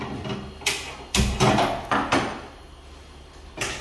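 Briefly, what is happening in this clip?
Kitchen handling noise: about six separate knocks and clatters of utensils and steel dishes on a counter.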